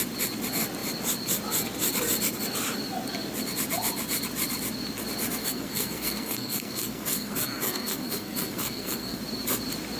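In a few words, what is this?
pencil on paper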